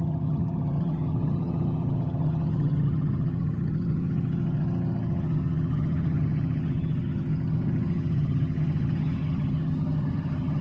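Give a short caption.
A modified Land Rover Discovery's V8, fitted with a tuned camshaft and a remap, running at low, fairly steady revs as it crawls off-road, its pitch rising and falling a little with the throttle.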